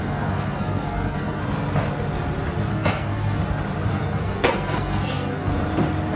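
Steady mechanical hum of a running kitchen appliance, with a few sharp clinks of kitchenware about one and a half, two and a half and four seconds in.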